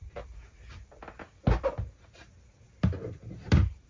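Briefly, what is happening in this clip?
Plastic tubs and a shoebox tray being handled: scattered light knocks, scrapes and rustles.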